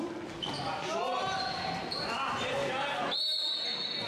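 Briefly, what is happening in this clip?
Game sounds of indoor basketball echoing in a large hall: the ball bouncing on the hardwood court, sneakers squeaking and players calling out.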